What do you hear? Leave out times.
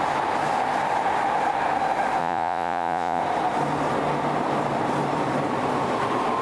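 Interior running sound of a Kyoto Municipal Subway Tozai Line 50 series train underground.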